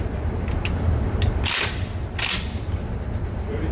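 Mossberg 500 pump-action 12-gauge shotgun being handled, with faint clicks and two sharp metallic clacks about three-quarters of a second apart in the middle, as from the slide being racked back and forward.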